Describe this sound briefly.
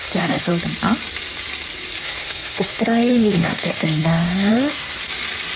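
Broccoli and carrot stir-frying in hot oil and garlic in a nonstick frying pan.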